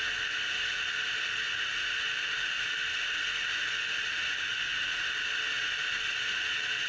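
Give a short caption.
Derbi Senda 50's two-stroke single-cylinder engine pulling on the move under a steady hiss of wind noise.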